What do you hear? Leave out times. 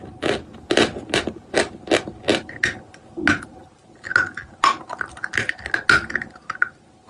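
A block of pressed chalk being chewed close to the microphone.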